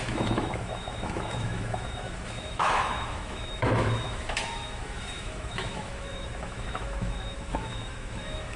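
Potato chunks dropped from a plastic bowl into a pot of boiling broth: two splashing plops about a second apart, followed by a few light clinks as a metal ladle stirs in the aluminium pot.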